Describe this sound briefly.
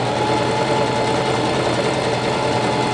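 Singer Heavy Duty HD6360M sewing machine stitching a zigzag through heavy nylon fabric.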